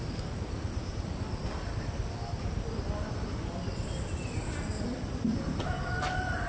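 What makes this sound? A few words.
rooster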